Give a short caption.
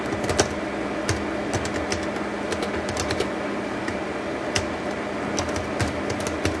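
Typing on a computer keyboard: irregular, faint key clicks, with a steady low hum underneath.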